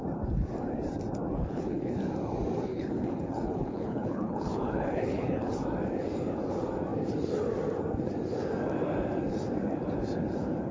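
Several voices wailing and howling in overlapping rising and falling glides over a loud, steady rumble.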